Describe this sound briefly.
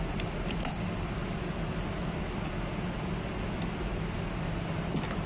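Scattered sharp clicks and taps of batteries being pressed into a white plastic remote control's battery compartment and the plastic case being handled, over a steady low background hiss.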